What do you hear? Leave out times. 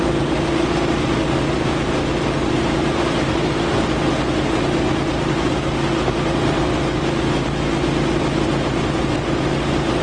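Light single-engine propeller aircraft in flight: the engine and propeller drone steadily at a constant setting, heard from the cockpit.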